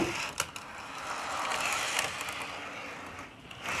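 Battery-powered toy train running on plastic track: a steady motor whir with the rattle of its wheels and gears, and a couple of sharp clicks about half a second in.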